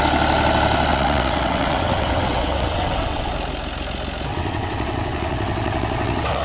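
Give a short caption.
Fiat 480 tractor's three-cylinder diesel engine running steadily under load as it pushes soil with a front blade.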